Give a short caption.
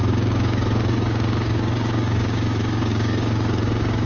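Bajaj Pulsar 220F's single-cylinder engine running while riding; the engine note climbs slowly.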